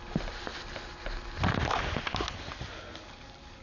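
Handling noise from a camera being moved and covered: rustling and crackling with a few sharp clicks and knocks, loudest in a burst of rustling a little before the middle.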